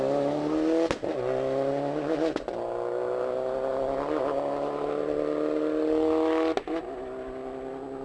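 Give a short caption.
Rally cars passing at speed one after another. The engines rev up and drop back repeatedly through gear changes, loudest as each car goes by. First comes a Subaru Impreza.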